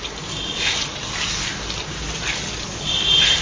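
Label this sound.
stirring spatula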